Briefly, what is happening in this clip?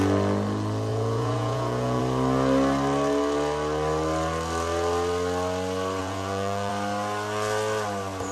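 Hyundai Genesis Coupe 2.0T's turbocharged four-cylinder engine on a chassis dyno.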